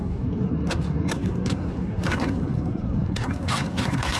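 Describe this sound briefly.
Shallow water with small wet splashes and trickles as foraging sandpipers wade and probe the mud with their bills: a scatter of brief clicks and drips over a low steady wash.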